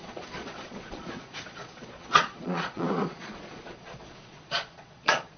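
Miniature dachshunds and cocker spaniels play-fighting: a low play growl about two and a half seconds in, several short sharp sounds (the loudest just before it, two more near the end), and panting between.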